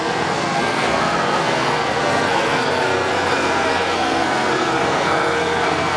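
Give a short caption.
Diesel multiple unit engines running steadily at a station platform, with a low hum and a steady mid-pitched tone.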